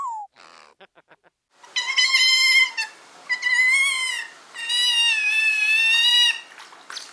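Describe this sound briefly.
An animal calling: a short falling note.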